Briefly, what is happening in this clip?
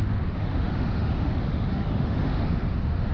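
Passenger launch's engines running steadily at cruising speed, a loud, even drone, with wind blowing on the microphone.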